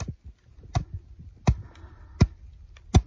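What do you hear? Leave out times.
Regular hand taps on an avalanche shovel blade laid on top of an isolated snow column, loading it in a snowpack stability test.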